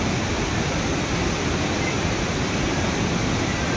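Fast-flowing Mandakini River rushing through white-water rapids over boulders: a steady, even rush of water.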